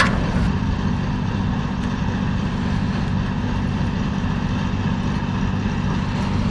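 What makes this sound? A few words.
vehicle engine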